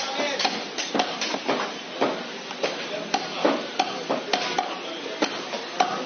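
Butcher's knife chopping and cutting goat meat on a wooden log chopping block: a string of sharp, irregular knocks, about two or three a second.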